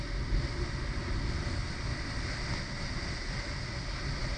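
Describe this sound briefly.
Wind rushing over the microphone of a skier's head-mounted camera, with skis running on packed snow.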